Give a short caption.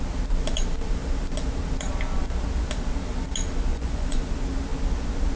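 Computer mouse clicking faintly: single clicks spaced through.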